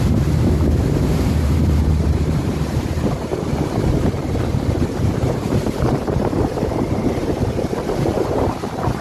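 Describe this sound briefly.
Outboard motor of a towing speedboat running at speed, with the wake rushing and wind buffeting the microphone.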